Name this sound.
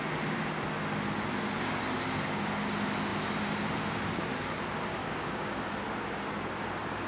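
traffic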